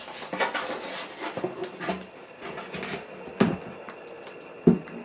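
Cardboard shoebox lid being handled and turned over: faint rustling and scraping, with a light knock about three and a half seconds in and another near the end.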